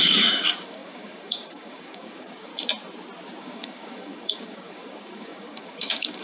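Computer mouse clicking: single clicks and short quick pairs or runs of clicks, spaced a second or more apart.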